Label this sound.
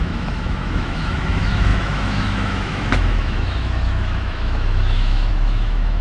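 vehicle engine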